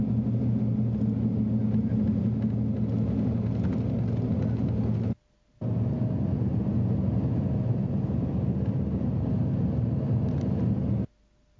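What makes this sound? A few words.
car interior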